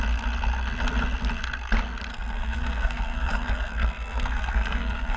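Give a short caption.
Mountain bike descending a dirt singletrack, heard through an action camera: steady wind rumble on the microphone with tyre and frame noise.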